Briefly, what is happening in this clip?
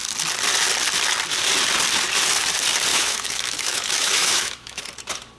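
Packaging being crumpled and rustled as a steering hub is unwrapped from its wrapping bag.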